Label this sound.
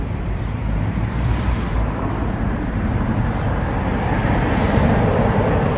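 wood stove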